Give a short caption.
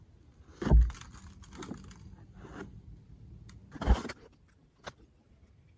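A hand rustling and crinkling a seed bag while scooping a capful of food-plot seed, with irregular crunchy handling noises. Two dull bumps stand out.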